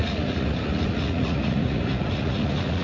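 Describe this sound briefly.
Passenger coaches of a steam-hauled train rolling past on the track, a steady, even running noise.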